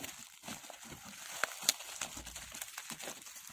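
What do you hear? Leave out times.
Packaging being crinkled and torn open by hand: a metallic foil mailer, paper wrapping and plastic wrap, in irregular crackling handling noises.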